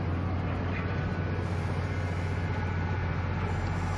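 Diesel engine of a 5-ton knuckle-boom grab truck running steadily with a deep, even hum, driving the hydraulic crane as the grapple is swung.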